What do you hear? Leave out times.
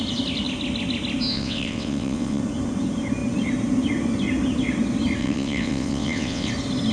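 Many small birds chirping in quick repeated phrases over a steady low rumble of background noise.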